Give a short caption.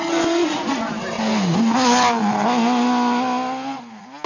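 Small racing car's engine revving hard through a slalom course, its pitch climbing and dropping repeatedly with gear changes and lifts off the throttle. The sound breaks off suddenly several times as one pass cuts to the next.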